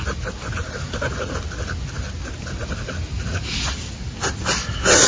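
Pen writing on paper: faint scratching strokes as a heading is written out by hand.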